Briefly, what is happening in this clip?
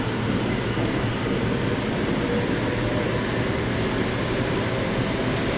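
Running noise of a Korail Class 351000 IGBT electric multiple unit, heard from inside the passenger car: a steady dense rumble.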